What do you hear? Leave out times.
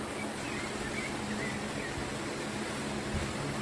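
Steady background hiss with a low hum, with faint high chirps and a few soft low thuds.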